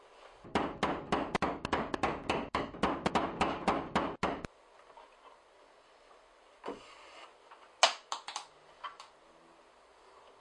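Hand leatherworking: a run of about fifteen quick rasping strokes on leather, some four a second, lasting about four seconds and stopping abruptly. Then comes a scatter of quieter clicks and tugs as saddle-stitching thread is drawn through the punched holes, with one sharp click the loudest.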